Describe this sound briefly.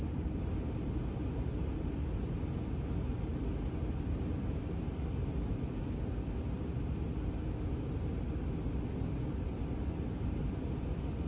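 Airbus A321 cabin noise heard from a passenger seat: a steady low rumble of engines and air, unchanging throughout.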